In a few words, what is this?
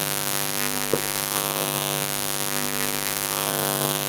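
electrical hum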